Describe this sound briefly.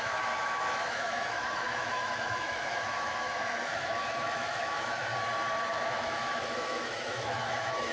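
Conair 1875 hand-held hair dryer running continuously, a steady rush of air with a thin motor whine, swelling a little as it is moved over the hair.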